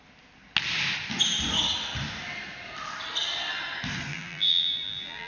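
A volleyball struck hard on a serve about half a second in, with a sharp smack that rings on in a large hall. Several duller thuds of the ball and players follow over the next few seconds, along with voices.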